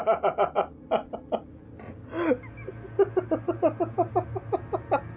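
A voice actor's sinister laughter in character as a demon: a quick burst of 'ha-ha' pulses, a short breath, then a longer run of even chuckles at about five a second.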